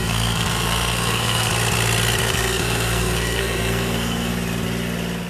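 Tractor engine idling steadily, fading away near the end.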